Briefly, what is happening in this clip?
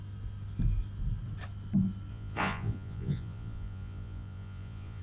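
Scattered light knocks and clicks of things being handled and set down on a kitchen counter.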